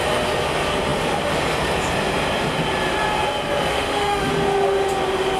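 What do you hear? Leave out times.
Onboard running sound of a JR East E721-500 electric multiple unit with Mitsubishi IGBT-VVVF traction control, slowing for a station stop: the whine of the motors and inverter falls steadily in pitch over the rumble of the wheels on the rails.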